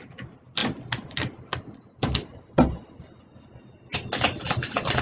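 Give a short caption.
A deck of oracle cards being shuffled by hand: four spells of fast, dense clicking from the cards flicking against each other, separated by short pauses with a few separate clicks.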